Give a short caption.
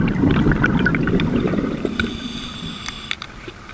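Scuba diver breathing underwater through a regulator.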